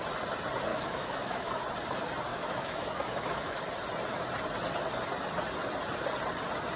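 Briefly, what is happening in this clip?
Hailstorm with heavy rain: a dense, steady roar of hailstones and rain pelting the ground and surfaces, with faint fine ticking.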